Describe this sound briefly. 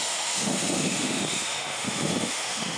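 Mil Mi-8 helicopter's twin turboshaft engines and main rotor running loudly as it flies low. Later the turbine whine falls steadily in pitch with pulsing rotor beats as it winds down.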